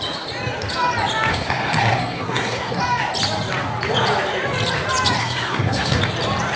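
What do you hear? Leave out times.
Indoor basketball gym ambience: spectators' chatter with a basketball bouncing on the hardwood court.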